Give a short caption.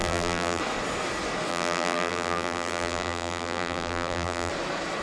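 Japan Airlines Boeing 787 taking off.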